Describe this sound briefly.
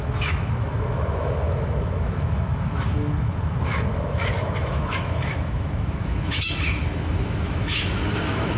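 Feral parrots squawking in scattered short calls and clusters, over a steady low rumble.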